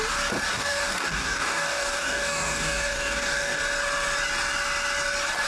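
Leaf blower running steadily with its nozzle blowing into a car's cabin: a constant rush of air with a steady high hum.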